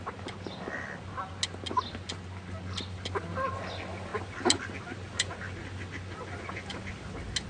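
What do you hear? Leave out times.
Mallard ducks giving a few short, soft quacks, among scattered sharp clicks and rustles.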